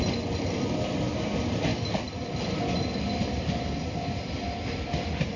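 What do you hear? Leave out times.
Chichibu Railway stainless-steel electric train pulling away along the platform, its motors rising in pitch and its running noise growing louder as it gathers speed.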